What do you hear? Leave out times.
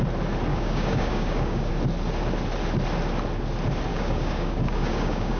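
Heavy tropical-storm rain and wind beating on a car, a steady roar of rain on the roof and windshield.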